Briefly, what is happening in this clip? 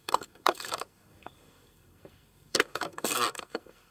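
Small hard objects being handled, clicking and clattering in four short clusters.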